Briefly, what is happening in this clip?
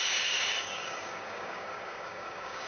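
A long draw on a vape atomizer fitted to a dual-18650 box mod.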